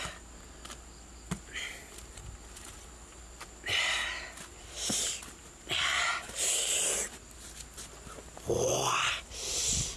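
A man's wet mouth sounds while eating honeycomb: a string of short slurps and sucking breaths, about half a second each, with a few light clicks between them. The loudest comes near the end with a voiced, bending 'mmm'-like sound.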